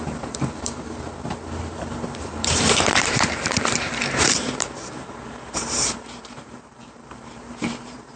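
Snack packaging crinkling and rustling as it is handled, loudest about two and a half seconds in, with a sharp click shortly after and a few small taps.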